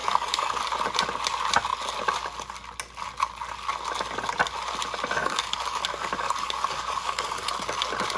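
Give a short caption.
A spoon stirring fast in a glass jar, clicking and scraping against the glass as whipped coffee is mixed into milk.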